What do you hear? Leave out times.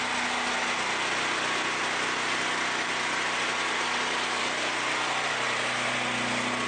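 Engine idling steadily with a low, even hum that shifts slightly in pitch a few times.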